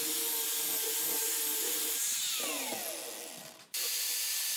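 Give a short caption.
Angle grinder with a sanding disc running at speed against pine boards: a steady high whine over a rasping hiss.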